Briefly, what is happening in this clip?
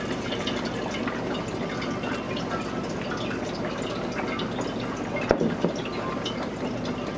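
Phytoplankton culture running in a thin steady stream into a glass demijohn, splashing and frothing as it fills the bottom of the vessel.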